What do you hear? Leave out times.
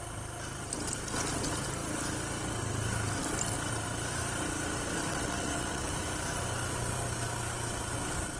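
Royal Enfield Himalayan's single-cylinder engine running under load as the bike is ridden through loose sand.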